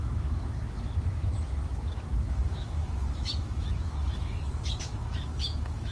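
Short, high bird chirps, a few around the middle and a cluster near the end, over a steady low rumble.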